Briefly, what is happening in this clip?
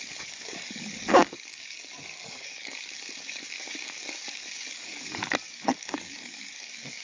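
Underwater sound through a camera housing: a steady hiss of moving water, broken by scattered sharp clicks and knocks at irregular moments.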